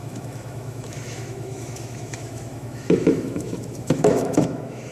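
A steady low hum, with a quick cluster of five or so sharp knocks and thumps about halfway through.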